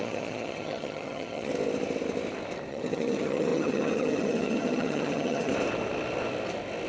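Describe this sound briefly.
Dirt bike engine revving in repeated surges as the throttle is opened and closed.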